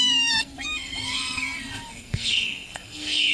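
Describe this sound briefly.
Kittens meowing over and over, a long run of high-pitched calls, many of them rising and falling in pitch.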